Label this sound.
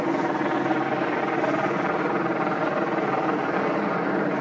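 helicopter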